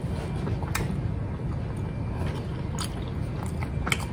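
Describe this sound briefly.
A person chewing a mouthful of Chinese takeout food, faint, with a few small sharp clicks scattered through it.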